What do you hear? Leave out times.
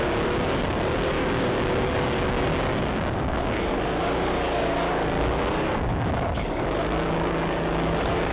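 Racing go-kart's motor heard loud from on board the kart.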